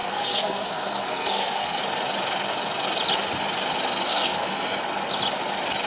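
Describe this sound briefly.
House sparrow chirping.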